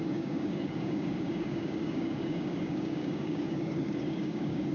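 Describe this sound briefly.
Steady jet airliner cabin noise heard from a seat at the rear of the cabin: a constant low roar of engines and airflow that does not change.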